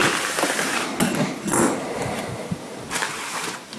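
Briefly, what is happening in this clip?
A padded mailer envelope being handled and cut open with scissors: irregular crinkling and rustling of the paper and plastic lining.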